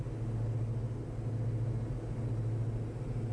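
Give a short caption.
Cabin drone of a Diamond DA42's two diesel engines and propellers in flight, heard inside the cockpit.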